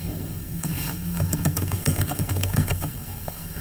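Computer keyboard being typed on: a scattering of separate key clicks from about one to three seconds in, over a low steady hum.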